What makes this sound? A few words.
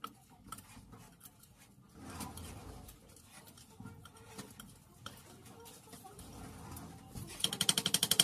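mixing bowl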